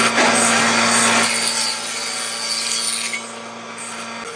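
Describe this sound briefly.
Electric power tool working wood: a steady motor hum under a rough rasping of the tool against the wood.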